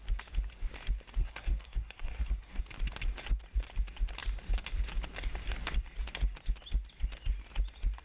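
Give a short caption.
Steady rhythmic low thumping as a rider without stirrups bounces in the saddle at the canter, jolting the helmet-mounted camera in time with the pony's stride.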